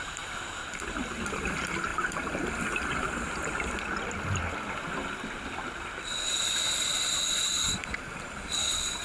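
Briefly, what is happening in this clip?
Scuba regulator breathing underwater.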